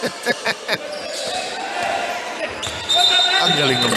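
A basketball bouncing on a hardwood court, several quick dribbles in the first second, with crowd voices in a large hall. Near the end a referee's whistle blows a steady high note, calling a traveling violation.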